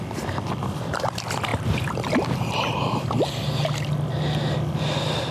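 Small splashes and sloshing of shallow water by the rocks as a small redfish is let go by hand and swims off, splashing at the surface.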